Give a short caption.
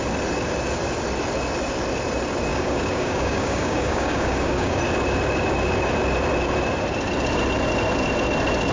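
Diesel locomotive engine running close by, a steady mechanical din with a high whine over it.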